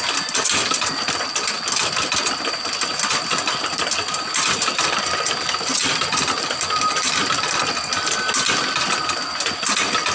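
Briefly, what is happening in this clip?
Motorized rotisserie's sprocket-and-spit drive running, with a steady whine under a constant patter of clicks and rattles from the turning gears.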